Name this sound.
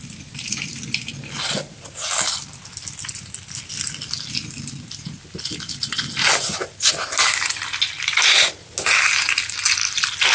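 stress ball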